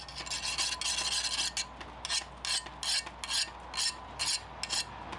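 Hand file scraping along the edge of a hardened leaf-spring steel knife blade in a file test for hardness. A longer stroke is followed by quick back-and-forth strokes, about three a second.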